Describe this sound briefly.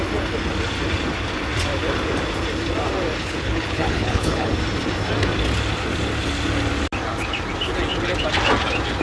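A heavy diesel truck engine running steadily on a construction site, a low continuous rumble, with indistinct voices in the background.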